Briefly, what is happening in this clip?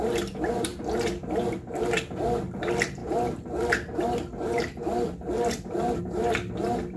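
Brastemp top-load washing machine agitating a load of clothes in water on its heavy cycle.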